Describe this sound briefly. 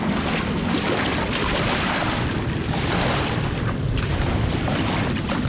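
Wind rumbling on the microphone over small waves lapping the shallow shore, with faint scuffs of steps on wet sand.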